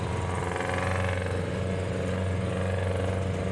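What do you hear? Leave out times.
Engine of a passenger vehicle running steadily under way, heard from inside the crowded cabin, with a constant low rumble.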